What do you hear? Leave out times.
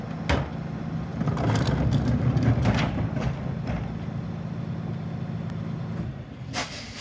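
Rear-loader garbage truck's diesel engine idling steadily while wheeled carts are banged against the hopper to empty them, giving several sharp knocks.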